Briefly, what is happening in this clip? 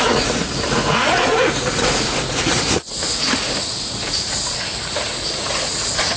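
A steady chorus of forest insects, a high trill at two pitches, under intermittent rustling, clicks and knocks.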